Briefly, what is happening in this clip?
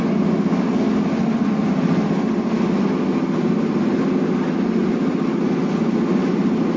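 Steady machine hum running without a break, strongest low down, with no rise or fall.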